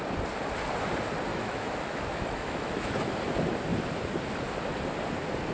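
Ocean surf breaking and washing up the beach in a steady rush, with wind buffeting the microphone. The sound cuts off abruptly just before the end.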